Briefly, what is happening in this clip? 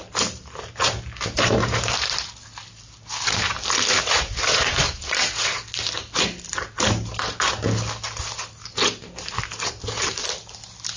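Hands kneading and squeezing a large lump of clear slime mixed with foam beads, making dense, irregular sticky crackles and squelches with a few brief quieter pauses.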